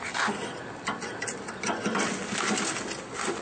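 Burning charcoal in a grill crackling, with irregular clicks as the lit coals are stoked and spread apart.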